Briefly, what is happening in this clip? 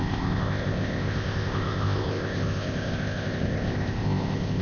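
Motorcycle engine of a homemade three-wheeled trike running as it is ridden over grass.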